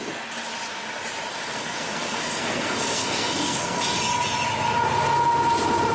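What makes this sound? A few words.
freight train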